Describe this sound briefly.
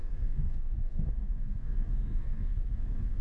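Steady low rumble of an Audi TT's engine and tyres, heard from inside the cabin as it drives slowly.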